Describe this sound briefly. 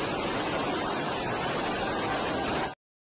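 Floodwater rushing in a torrent down a paved walkway, with heavy rain.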